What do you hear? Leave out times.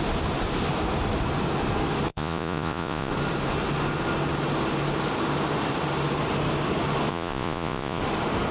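Steady roar and whine of jet airliner engines on the airfield below.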